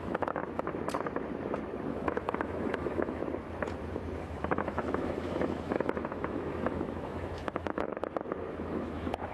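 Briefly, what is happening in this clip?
Fireworks display.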